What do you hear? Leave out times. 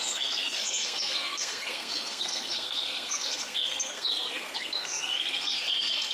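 A dense chorus of many small birds chirping and trilling, with calls overlapping continuously, over a steady wash of flowing water.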